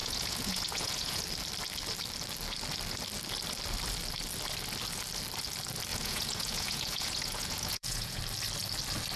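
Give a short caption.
Battered cempedak fritters deep-frying in hot oil in a wok: a steady sizzle with fine crackling.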